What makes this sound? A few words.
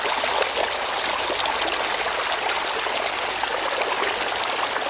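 stream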